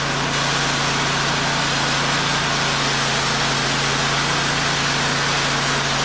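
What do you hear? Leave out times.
Portable band sawmill's engine running steadily under load as the band blade cuts a board from a dark cherry log.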